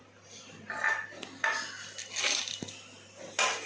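Small steel tumbler scooping and knocking against dry millet grains in an aluminium pressure cooker, with the grains rustling: a few short scrapes and clinks, spaced about a second apart.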